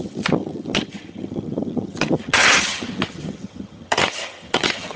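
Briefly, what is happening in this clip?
Fireworks going off: an irregular string of sharp pops and cracks.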